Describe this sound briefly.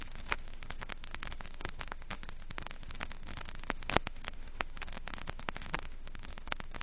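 Vinyl LP surface noise in a blank stretch of groove: a steady hiss and low hum, with irregular crackles and pops scattered throughout.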